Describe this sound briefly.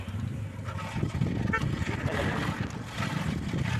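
Wind buffeting the microphone of a camera held out by someone riding a bicycle, with rumble from riding over a brick-paved road.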